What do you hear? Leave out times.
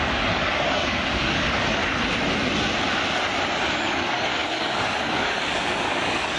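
Airbus A330-300 with Rolls-Royce Trent 700 engines, a loud steady jet roar as it rolls down the runway under takeoff power.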